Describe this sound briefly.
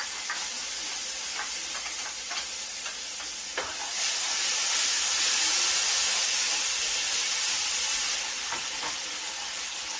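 Onion and butternut squash sizzling in hot oil in a steel pot.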